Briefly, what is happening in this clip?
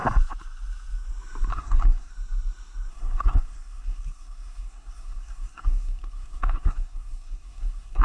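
Skis scraping and hissing over snow in irregular bursts, over a steady low rumble of wind on the microphone.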